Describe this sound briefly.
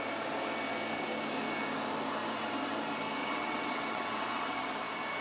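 AONUS S8 robot vacuum-mop running: a steady whir with a thin, high, even whine over it. The noise is not excessive.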